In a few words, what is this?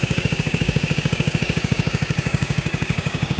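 boat engine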